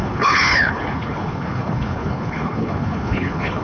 Soundscapes > Urban
A recording at a park in Lichfield city centre using Roland CS-10EMs and a zoom H6 Studio.
ambience, field-recording, lichfield, park